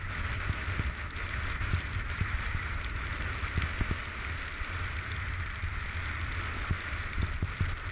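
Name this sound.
skiing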